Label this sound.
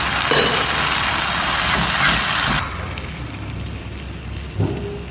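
frying food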